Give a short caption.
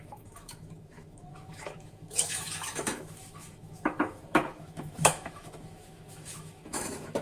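Water poured from a cup into a stainless steel pot, in short pours with sharp clinks and knocks of metal between them.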